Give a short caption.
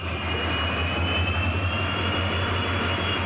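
WDG4 diesel locomotive's 16-cylinder two-stroke EMD engine running, with a whine that slowly rises in pitch.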